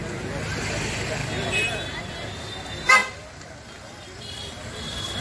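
Street traffic, engines running under background voices, with one short vehicle horn toot a little over two and a half seconds in, the loudest sound.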